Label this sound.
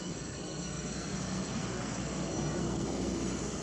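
background rumble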